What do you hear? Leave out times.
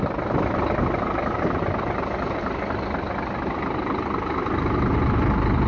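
Scania 114G 380 truck's diesel engine idling steadily, its deep low rumble weakening and strengthening by turns, with a faint steady high whine running alongside.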